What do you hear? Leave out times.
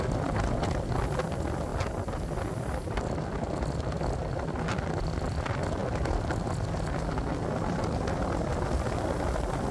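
Steady noise of a moving vehicle, with wind buffeting the microphone.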